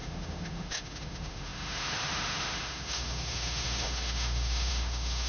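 A silicone spatula stirring and turning fried rice with shrimp in a nonstick frying pan: a steady rustling, scraping hiss that starts about two seconds in. A sharp click about a second in.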